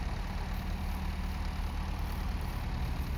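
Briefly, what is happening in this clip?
Tractor engines running steadily under load while ploughing.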